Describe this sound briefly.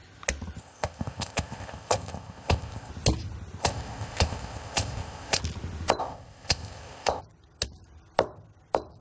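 Heavy stone pestle pounding shallots, dried red chillies, tomato and garlic in a stone mortar.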